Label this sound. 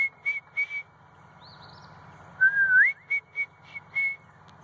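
whistling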